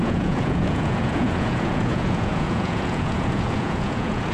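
Heavy rain pouring steadily onto wet concrete paths and grass, an even hiss of downpour.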